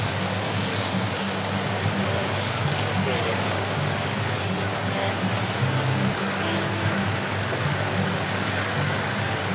Nida, Lithuania - Near a hotel
Recordist: Anita Černá
Description: Recorded near a hotel. Guitar playing far away, insects and wind noises. Recorded with ZOOM H2N Handy Recorder.